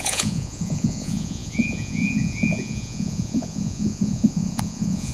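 A bird calling three times in quick succession about two seconds in, short rising-and-falling chirps, over a low steady hum. A brief noisy burst, the loudest sound, comes right at the start.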